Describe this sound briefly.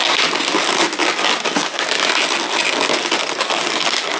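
Inflated white 260 latex modelling balloons rubbing and crinkling under the fingers as one is tied onto another.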